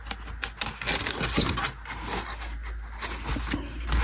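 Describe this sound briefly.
Thick kraft cardstock being handled: light rustling, crinkling and small scattered clicks as paper tabs are worked through slots.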